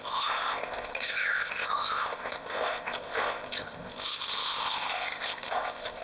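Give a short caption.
Close-miked eating sounds.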